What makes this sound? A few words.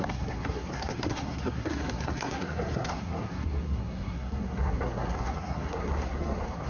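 water pouring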